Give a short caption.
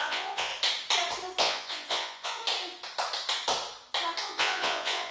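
Tap shoes striking a hard floor in a tap dance combination.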